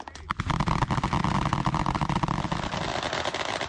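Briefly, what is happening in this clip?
Several machine guns firing tracer rounds at once: dense, continuous automatic gunfire in a few back-to-back stretches that change abruptly.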